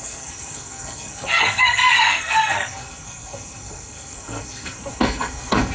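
A rooster crows once, a wavering call of about a second and a half. Near the end come two sharp knocks on wood.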